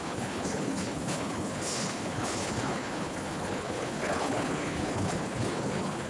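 Steady machinery noise of a production floor, with a short high hiss about two seconds in and a couple of brief louder bursts later.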